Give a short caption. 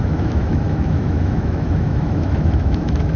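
Steady low rumble of a car driving at road speed: engine and tyre noise heard from inside the moving car.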